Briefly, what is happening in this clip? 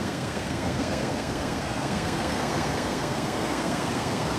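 High surf breaking on a beach.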